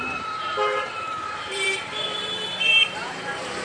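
Busy street traffic with several short vehicle horn honks at different pitches, the loudest just before the end, over background chatter.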